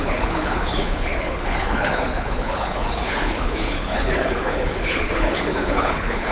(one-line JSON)
{"title": "Laoximen Station, Shanghai - walk in the Station", "date": "2013-12-01 13:00:00", "description": "Walking into the station from the ground, Then towards the platform waiting for the train, Binaural recordings, Zoom H6+ Soundman OKM II", "latitude": "31.22", "longitude": "121.48", "altitude": "13", "timezone": "Asia/Shanghai"}